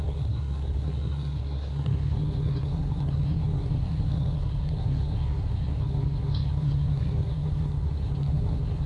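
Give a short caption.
Steady low drone of a double-decker bus's engine and running gear, heard from inside on the upper deck.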